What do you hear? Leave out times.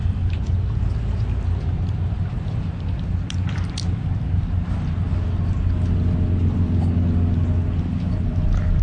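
Steady low rumble of wind on the microphone over a kayak on the water, with a few small clicks and knocks from handling the rod and reel.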